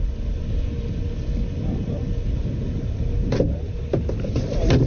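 Steady low rumble with a faint constant hum underneath. Two short knocks come about three and a half and five seconds in.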